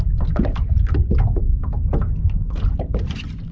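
Water lapping and slapping against a fishing boat's hull in quick irregular splashes, over wind rumble on the microphone, with a faint steady hum underneath.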